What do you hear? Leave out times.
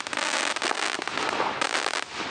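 The 'King of Diamonds' consumer firework going off.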